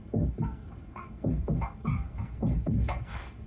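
Dry-erase marker writing on a whiteboard: a quick run of short scratchy strokes, with a few brief squeaks about halfway through.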